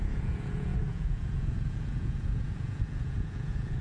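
Steady low rumble of a moving road vehicle, with wind buffeting the microphone.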